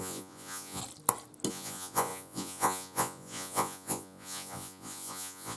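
Fork stirring and mashing a thick tuna mixture in a glass bowl, clinking and scraping against the glass in irregular strokes about twice a second.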